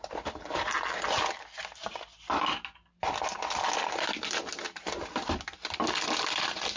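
Packaging crinkling and rustling as the parts of an RC truck sound and light kit are unwrapped by hand, in irregular bursts with a brief break about three seconds in.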